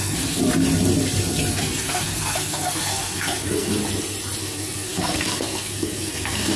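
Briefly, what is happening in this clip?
Kitchen tap turned on and running steadily into a stainless steel sink, the stream splashing over leafy greens in a plastic bowl as hands rinse them. A few light splashes and knocks come through.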